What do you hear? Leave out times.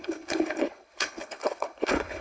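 Drain-cleaning cable and hose being handled and fed into a sink drain pipe.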